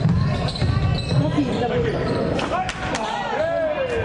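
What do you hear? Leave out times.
Basketball bouncing on a wooden gym floor during live play, with sneakers squeaking and players and spectators calling out.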